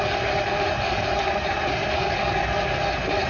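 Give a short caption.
Countertop blender running at high speed, blending watermelon into juice.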